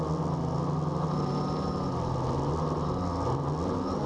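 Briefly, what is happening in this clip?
Blade 350 QX quadcopter's four brushless motors and propellers running, heard close up from its own onboard camera.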